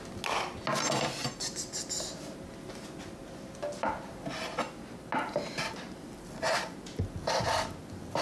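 Kitchen knife cutting deli turkey slices on a wooden cutting board: irregular sharp knocks and scrapes of the blade on the board. A plastic deli bag crinkles near the start.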